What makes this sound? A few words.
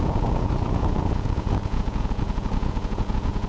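rumble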